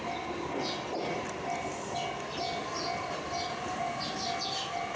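JR Kyushu 819 series DENCHA battery-electric train moving slowly past, with a steady tone under it. Two sharp knocks come under one and a half seconds in, the second one loud.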